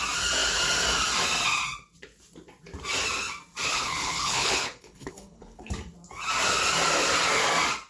Sound effects > Vehicles
VEHSkid-Samsung Galaxy Smartphone, CU Tires, Screeching, Simulation, Hot Water Bottle Thru Tiles Nicholas Judy TDC
Tires screeching. Simulated using a hot water bottle sliding through tiles.
tires, brake, squeal, tyres, tire, screech, peel-out, Phone-recording, skid, tyre